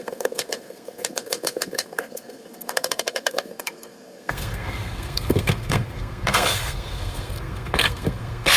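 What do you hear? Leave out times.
A knife cutting and scraping through watermelon flesh on a plastic cutting board.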